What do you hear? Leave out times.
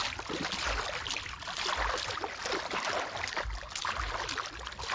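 Water sloshing and splashing in uneven surges as a fishing net is worked through shallow pond water.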